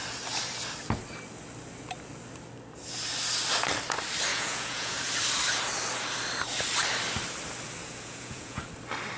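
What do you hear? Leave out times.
Hot clothes iron pressed against ice, hissing as the ice melts on its soleplate.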